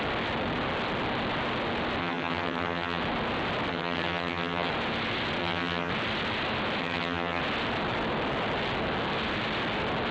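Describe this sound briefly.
Loud, steady rush of airflow and electric motor and propeller noise from an E-flite Funtana 300 foam RC plane in flight, picked up by a small camera mounted on its fuselage. A faint low steady hum under the noise drops out and returns several times.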